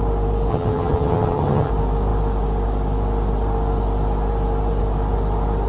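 Steady electrical hum and hiss in the recording's background, with a constant higher tone over a deep low drone and nothing else happening.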